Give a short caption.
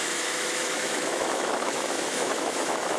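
Diesel engine of a Kawasaki Mule side-by-side running steadily while it drives, heard from the driver's seat.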